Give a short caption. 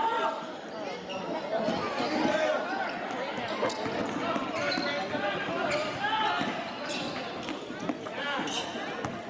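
A basketball bouncing repeatedly on a hardwood gym floor during play, with people's voices echoing in the hall.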